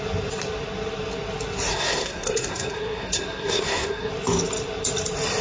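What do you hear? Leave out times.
Plastic wrap crinkling and rustling as hands shape a rice ball inside it, in scattered small clicks.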